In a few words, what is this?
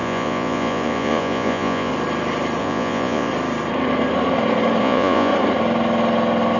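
airbrush compressor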